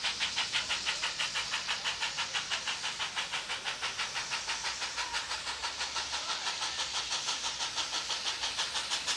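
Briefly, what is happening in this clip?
Steam locomotive 5917 working hard on the approach.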